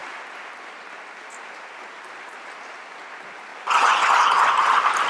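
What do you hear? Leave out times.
Auditorium audience applauding.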